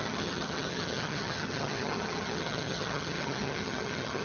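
Indian Railways passenger coaches passing close by on the adjacent track: a steady, loud rumble of wheels running on the rails, with a few faint clicks.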